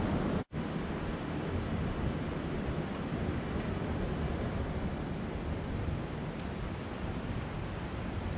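Steady rush of flowing water in a mountain stream. It cuts out for an instant about half a second in, then carries on unchanged.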